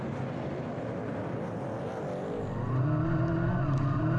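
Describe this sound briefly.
Dirt-track super saloon's V8 engine heard from inside the car, revs rising and falling over and over as it laps the dirt oval.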